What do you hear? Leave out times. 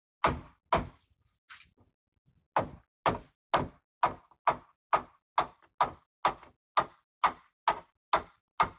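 Hammer blows on a wooden block held against the stuck sliding door of a 1977 VW Type 2 bus, tapping the door loose. Sharp knocks.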